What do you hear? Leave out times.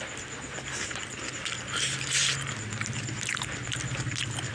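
Close-up eating sounds of a person chewing rice and curry eaten by hand: a run of sharp, wet mouth smacks and clicks, irregular and frequent throughout.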